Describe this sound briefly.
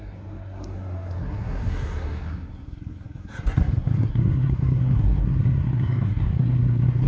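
Yamaha MT-09 motorcycle's inline-three engine running under way, holding a steady pitch.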